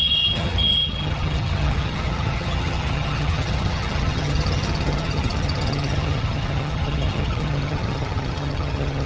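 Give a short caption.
Road traffic: engines of passing motorcycles and vehicles over a steady low engine rumble.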